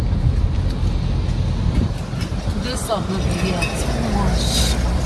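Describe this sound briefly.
Inside a moving car.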